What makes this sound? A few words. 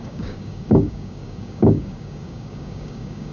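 footsteps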